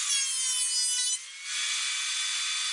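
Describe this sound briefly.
Benchtop thickness planer running with a steady motor whine as a wooden board is fed through. The pitch sags and recovers several times as the cutterhead takes the cut, with short dips between passes.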